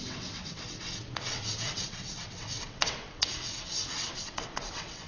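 Chalk writing on a chalkboard: faint scratching strokes, with a few sharper taps as the chalk meets the board.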